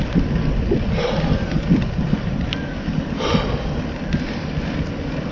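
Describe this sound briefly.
Wind buffeting a GoPro action camera's microphone on a moving bicycle, over the steady rumble of tyres on a paved path.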